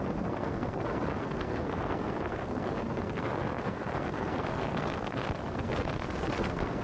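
Wind rushing and buffeting over a phone's microphone on a moving vehicle, with vehicle noise beneath, gusting harder near the end.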